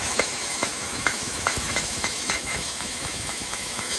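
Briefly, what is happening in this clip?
CNC fiber laser cutting steel plate.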